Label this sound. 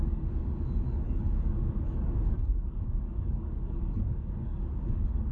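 car horn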